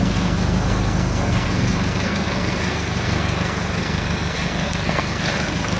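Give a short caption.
Steady outdoor street noise with a motor vehicle engine running close by, a low even hum under the traffic hiss; it starts abruptly.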